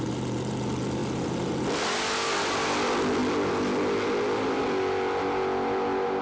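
Two drag-radial race cars, one a first-generation Camaro, held at high rpm on the starting line. About two seconds in, both launch at full throttle, the sound swelling into a loud roar as the engines pull hard down the track.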